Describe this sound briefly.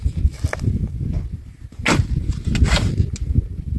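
Digging in hard, stony soil.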